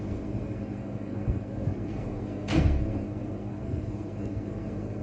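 Steady background hum with a single dull knock about two and a half seconds in.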